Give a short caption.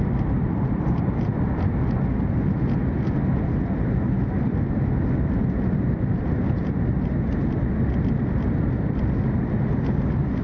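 Steady, loud running noise of an E2 series Shinkansen travelling through stations without stopping, heard inside the passenger car: an even low rumble with a faint hum on top.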